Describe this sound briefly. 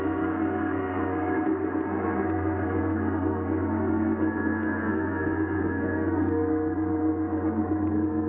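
Large planetary gong tuned to Jupiter, played continuously: a steady, dense wash of many ringing overtones that never dies away.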